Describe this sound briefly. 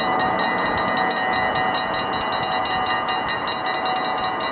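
Rushing road-traffic noise.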